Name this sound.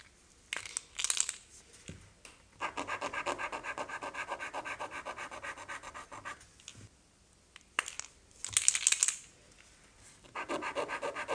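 highlighter pen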